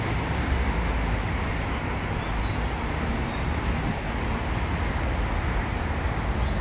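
Steady traffic and street noise, a low even rumble of road vehicles with no single engine standing out.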